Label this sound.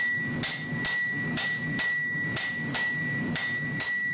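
hammer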